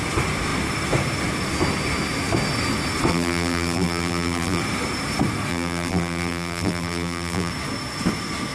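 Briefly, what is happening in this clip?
Paper honeycomb core production machinery running.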